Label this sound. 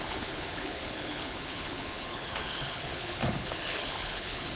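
robot vacuum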